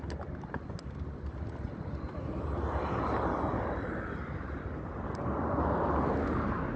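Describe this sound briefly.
Wind rushing over the microphone of a moving mountain bike, with several vehicles passing by on the road.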